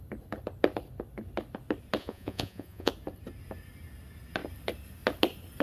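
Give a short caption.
Tap shoes striking a tap board: quick runs of sharp heel and toe taps in uneven, rhythmic patterns with short breaks between phrases.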